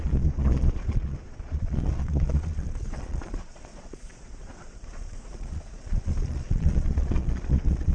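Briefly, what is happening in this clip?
Wind buffeting the microphone of a camera on a mountain bike riding fast down a dirt trail, in gusty surges, with knocks and rattles as the bike goes over the bumps.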